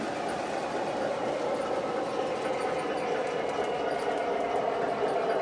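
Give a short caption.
An O gauge model freight train led by an MTH Alco RS-3 diesel locomotive running along three-rail track: the steady whir of the motor and the clatter of wheels over the rails.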